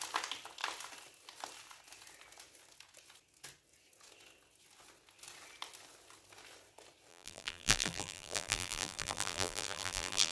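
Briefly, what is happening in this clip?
Hands crumbling and squeezing blocks of dyed, reformed gym chalk: dry crunching and crackling.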